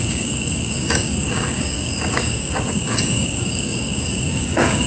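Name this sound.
TV chassis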